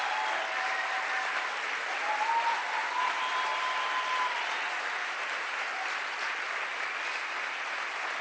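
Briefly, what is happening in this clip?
A large audience applauding steadily.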